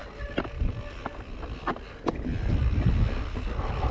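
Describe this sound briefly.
Mountain bike ridden fast along a dirt singletrack: wind buffets the microphone in a constant low rumble, over the noise of the tyres on dirt and the bike rattling, with many sharp knocks as it hits bumps and roots.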